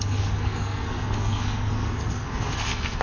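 Outdoor ambience: a steady low hum with small birds chirping now and then.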